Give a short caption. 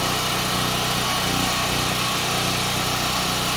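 A small engine running steadily.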